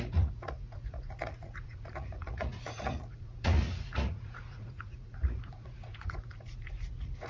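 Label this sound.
cat chewing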